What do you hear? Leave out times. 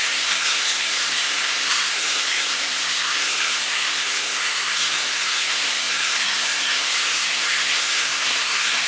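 Shower running: a steady hiss of water spraying onto the tiles of the stall.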